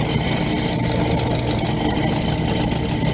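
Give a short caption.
WEN 4208 bench drill press's 1/3 HP induction motor running steadily with a constant hum while the bit drills through a metal pipe.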